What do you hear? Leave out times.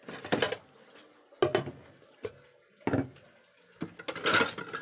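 Dishes and utensils being handled during hand-washing, knocking and clinking.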